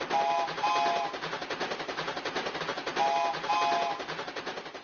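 Edited intro sound: a fast, even rattle of clicks with a short two-note tone that plays twice, about three seconds apart, fading toward the end.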